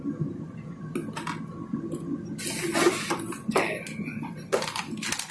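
A few small clicks as the fiber optic patch cord is handled, then, from about two and a half seconds in, a plastic bag crinkling and rustling as a power adapter is pulled from its cardboard box.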